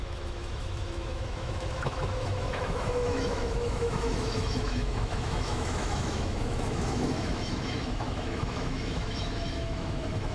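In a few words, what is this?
train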